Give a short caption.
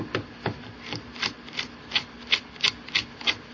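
A battery grip being fitted to a Nikon D850 camera body: a few knocks as it is seated against the camera.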